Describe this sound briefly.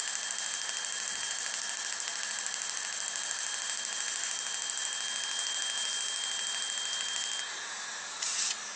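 Surgical smoke evacuator running steadily with a rushing suction hiss, drawing off the CO2 laser plume.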